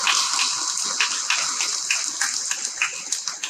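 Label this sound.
applause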